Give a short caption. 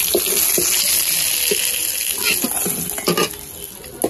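Hot oil sizzling in a wok as the fried fish pieces are lifted out, with short clicks and scrapes of a metal spatula against the pan.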